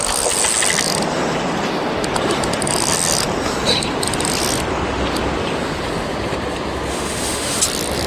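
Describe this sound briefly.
River current rushing and lapping around the angler's legs, with wind rumbling on the microphone and a few brief sharp ticks.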